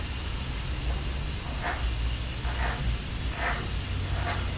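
Aerosol can of Bel-Ray chain lubricant hissing as it sprays a motorcycle drive chain while the rear wheel is turned by hand, with faint ticks about once a second.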